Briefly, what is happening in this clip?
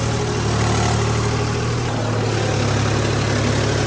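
A vehicle engine running steadily.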